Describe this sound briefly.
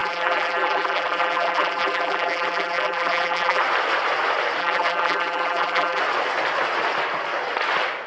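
Drum circle.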